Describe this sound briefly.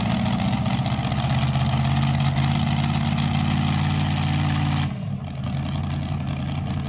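Limited super stock pulling tractor's engine running loud and steady.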